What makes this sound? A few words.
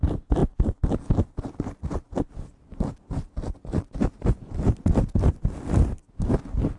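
nails in hair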